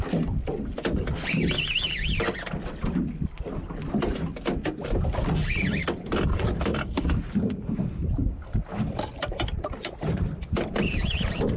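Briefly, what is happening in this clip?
Sounds aboard a small fishing boat at sea: a steady rumble of wind and water against the hull.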